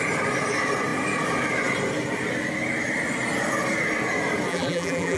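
Gas roofing torch burning steadily, a loud hiss with a wavering whistle, as it melts the underside of a torch-on bitumen membrane.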